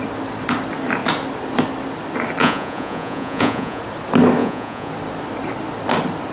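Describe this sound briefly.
OILI Luminous mini plastic speed-stacking cups clacking together as they are lifted off two pyramids by hand and nested into one stack. The clacks come as an irregular string of sharp clicks and taps, sometimes in quick pairs.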